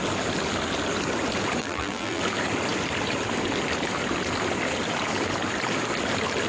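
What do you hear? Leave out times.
A small rocky forest stream flowing and splashing, a steady rush of water that grows slightly louder over time.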